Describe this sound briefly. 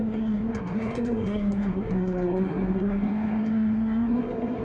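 Peugeot 208 R2 rally car's 1.6-litre four-cylinder engine running hard, heard from inside the cabin, its revs climbing and falling over and over with gear changes and lifts for corners.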